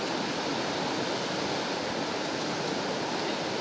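Steady hiss of ocean surf, an even wash with no single wave standing out.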